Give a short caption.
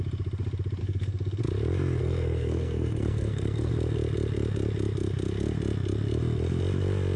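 Dirt bike engine running while the bike is ridden offroad.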